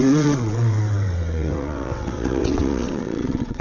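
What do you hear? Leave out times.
Enduro dirt bike engine revving up and down.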